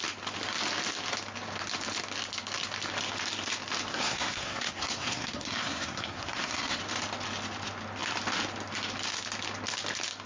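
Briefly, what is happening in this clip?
Plastic bag of corn kernels crinkling as it is tipped and shaken out over a dish.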